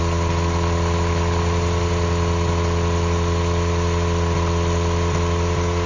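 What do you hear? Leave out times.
Small aircraft engine of a homebuilt ultralight running on the ground during a run-up, propeller turning.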